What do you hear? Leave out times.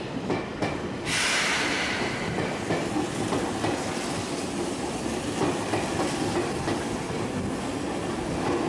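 Yokohama Minatomirai Railway Y500-series electric train pulling into the station and running past close by at low speed, slowly growing louder.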